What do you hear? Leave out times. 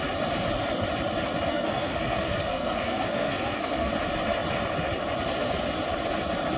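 Two F-35 fighters running on the ramp during start-up: a steady jet whine over a low rumble.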